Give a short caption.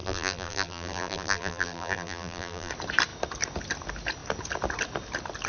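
A dog lapping pet milk and cereal rings from a wooden bowl: a steady run of quick, wet tongue clicks and slurps.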